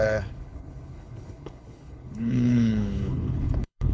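A man's drawn-out hesitation sounds: a held vowel trailing off at the start, then about two and a half seconds in a long hum that slides slightly down in pitch. A steady low car-cabin rumble runs underneath, and the sound cuts out for an instant just before the end.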